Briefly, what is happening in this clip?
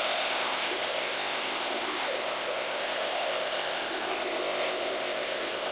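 Otis high-speed panoramic glass elevator in travel.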